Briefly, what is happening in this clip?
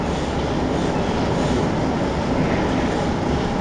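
SMRT C151 metro train running at speed on elevated track, heard from inside the carriage: a steady rumble of wheels on rail.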